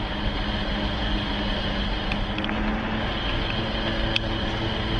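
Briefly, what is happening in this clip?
Riding an electric bike: wind buffeting the microphone and tyre rumble.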